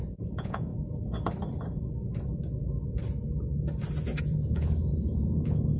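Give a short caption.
Scattered light metallic clinks and scrapes as the gearbox's output flange is pushed by hand onto the splined output shaft of a Turner T5A gearbox, over a steady low hum.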